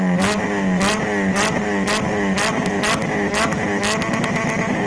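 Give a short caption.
Supercharged Honda Civic Si four-cylinder being revved up and down repeatedly while staged for a drag launch.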